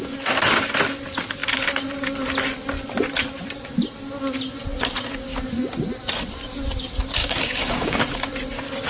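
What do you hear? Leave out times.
Split bamboo strips knocking, clattering and scraping against each other and on a concrete floor as they are picked up and laid down, in irregular bursts.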